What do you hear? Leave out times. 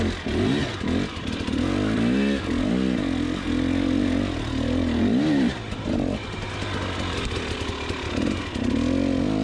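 KTM 300 XC two-stroke single-cylinder dirt bike engine being ridden over rough trail, its revs rising and falling constantly as the throttle is worked.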